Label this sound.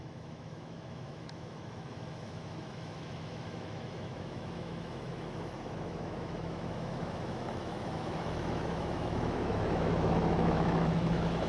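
tractor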